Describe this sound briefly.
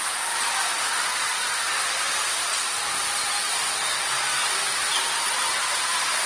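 Steady hiss of electric bumper cars running in an indoor ride hall, their poles sliding along the metal ceiling, with faint distant voices.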